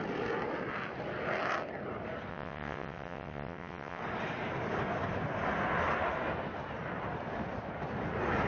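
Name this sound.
jet engine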